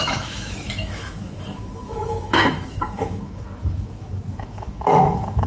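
Metal spoon knocking and scraping against a stainless steel pot while spooning cooked mutton onto a layer of rice: a few sharp clinks, the loudest about four and a half seconds in.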